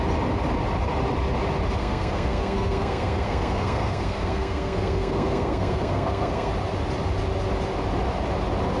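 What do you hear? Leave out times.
Running noise heard from inside an 8500-series electric train car (8531F, Hitachi traction motors).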